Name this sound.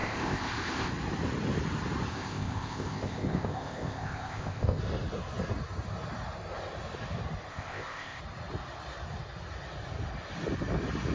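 jet engine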